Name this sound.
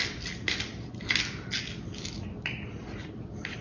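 pepper grinder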